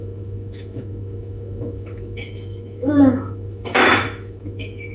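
A short voice sound about three seconds in, then a sharp clatter about a second later, the loudest sound here, with a few faint clicks around it.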